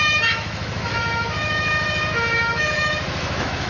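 Fire truck's engine running close by with a pulsing low rumble, while its siren sounds in held tones that step from one pitch to another.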